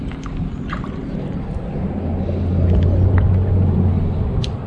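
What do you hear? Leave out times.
A hand swishing and splashing through shallow water over a gravelly bed, stirring up silt, with scattered light clicks.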